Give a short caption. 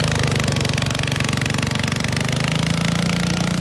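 Small garden tractor engine running loud and hard while pulling a weight-transfer sled.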